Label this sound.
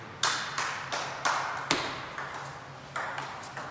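table tennis ball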